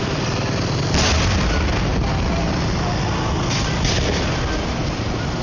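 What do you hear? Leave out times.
Aerial fireworks going off: a continuous noisy din of shells.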